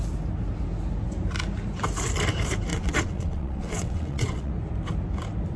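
Dry potting mix, mostly raw rice husks with compost, andam, sand and cocopeat, rustling and scraping as gloved hands toss and stir it on a hard floor. It comes as a string of short, uneven rustles from about one and a half seconds in until near the end.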